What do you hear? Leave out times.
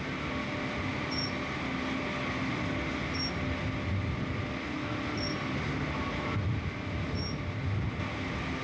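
Diesel engine of a John Deere 444E wheel loader running steadily as the loader works, a continuous heavy mechanical rumble.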